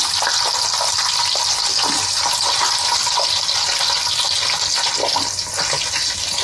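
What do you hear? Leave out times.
Chopped onions sizzling in hot oil and ghee with whole spices in a pot: a loud, hissing sizzle that gradually dies down as the onions cool the oil. Scattered light taps come as more onion pieces are dropped in by hand.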